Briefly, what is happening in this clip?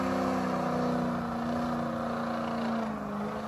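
Lifted Ford F-250 Super Duty's 6.0 Power Stroke diesel V8 doing a burnout.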